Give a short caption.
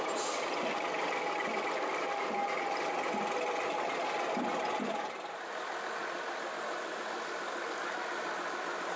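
Street noise with a bus engine running for the first two-thirds.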